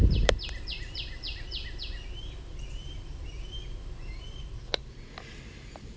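A songbird singing a quick series of about seven down-slurred whistled notes, followed by a few fainter chirps, over steady outdoor background noise. Low wind rumble on the microphone cuts off about half a second in.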